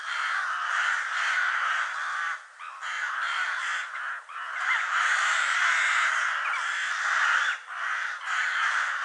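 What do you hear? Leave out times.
A flock of crows cawing, many calls overlapping into a continuous dense chorus.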